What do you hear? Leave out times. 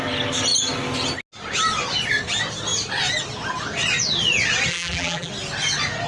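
Many caged birds calling at once, mostly harsh parrot squawks mixed with quick chirps and rising and falling whistles.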